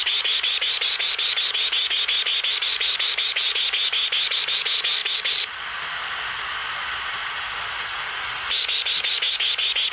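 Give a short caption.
Static hiss from a portable AM/FM radio used with a satellite LNB as a homemade metal detector.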